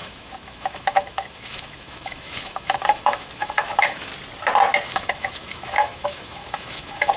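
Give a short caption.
Scattered light metal clicks, taps and clinks of hand work, with a few brief scraping rustles, as the oil pump housing is worked back onto the front of the engine block over the crankshaft.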